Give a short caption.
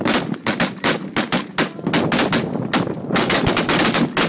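Gunfire from many weapons firing at once along a range firing line, some of them shooting tracer rounds. The shots are rapid and overlapping.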